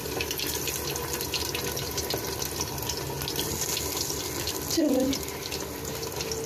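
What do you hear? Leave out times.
Stuffed bitter gourds frying in ghee in an aluminium pot: a steady sizzle with fine crackling.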